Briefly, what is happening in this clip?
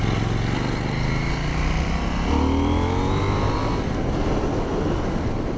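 Motorcycle engine accelerating from low speed.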